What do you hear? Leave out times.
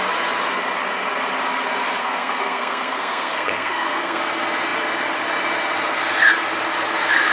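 Ecovacs Deebot T9+ robot vacuum running on a hard floor: a steady whir with a faint high whine.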